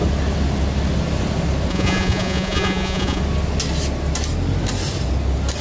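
Metal tongs and a spatula tapping and scraping on a flat-top griddle several times, over a steady low hum. A brief pitched tone sounds about two seconds in.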